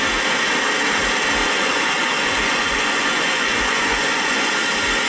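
Spirit box sweeping through radio stations, giving out loud steady static with a faint low pulse about two to three times a second.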